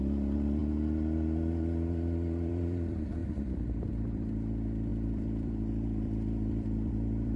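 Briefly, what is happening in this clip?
Motorcycle engine running under way.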